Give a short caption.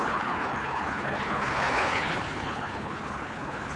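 Road traffic: cars passing one after another, each swelling and fading, with a lower engine hum from a heavier vehicle under some passes.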